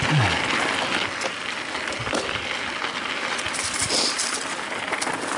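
Mountain bike rolling along a dirt singletrack trail: steady tyre and trail noise with light crackling, and one sharp click a little under two and a half seconds in.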